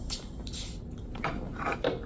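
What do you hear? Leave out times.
Scattered light clicks and a short rustle as a small plastic syrup cup is picked up from a breakfast tray.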